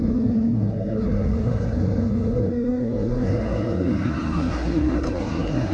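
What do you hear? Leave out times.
Motorcycle engine running at speed, its pitch climbing and sinking as the bike accelerates and slows. Several gear changes are heard as abrupt jumps in pitch. Wind rush runs underneath.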